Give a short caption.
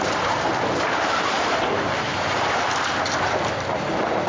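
Komatsu hydraulic excavator demolishing a wood-framed house: a continuous clattering crunch of breaking boards and falling debris that swells and eases in surges, with the machine running underneath.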